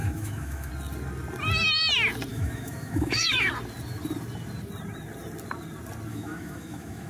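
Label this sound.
animal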